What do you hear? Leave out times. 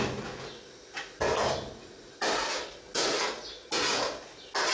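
Metal spoon scraping and clinking against steel cooking pots and a colander in a long run of short, quick strokes, as cooked rice is scooped out and moved between pots.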